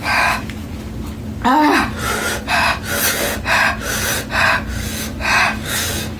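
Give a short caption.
A woman gasping hard through an open mouth from the chilli burn of the extremely hot Paqui One Chip Challenge chip.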